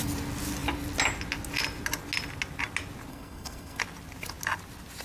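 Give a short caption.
Hands in gloves handling a metal oil filter cover as it is pushed back onto the engine case. There is low rustling close to the microphone.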